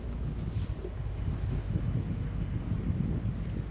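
Wind rumbling on the microphone in an open field, with a brief faint rustle of crop stubble a little under a second in as a hand digs into the loosened soil.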